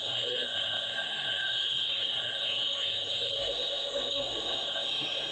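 High-pitched whine of the Airwolf helicopter's engine and rotors, several tones drifting slowly up and down in pitch. It comes from two videos of the same flight playing at once through computer speakers.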